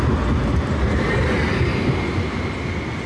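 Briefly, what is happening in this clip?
City tram running on street track and passing close by, with a steady high whine through the latter half, while cars pass on the road alongside.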